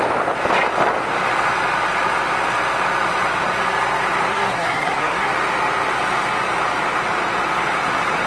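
John Deere 310SE backhoe's 4.5 L four-cylinder turbo diesel engine running steadily, with a few brief knocks about half a second in.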